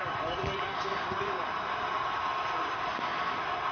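Football broadcast sound from a television: faint voices over a steady background din, with one sharp click about three seconds in.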